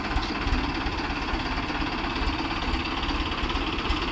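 Mahindra diesel tractor engine idling with a steady, even beat.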